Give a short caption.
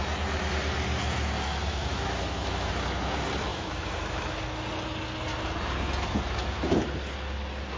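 Diesel engines of a Swaraj 735 FE tractor stuck in mud and an ACE 12XW hydra crane running with a steady deep rumble.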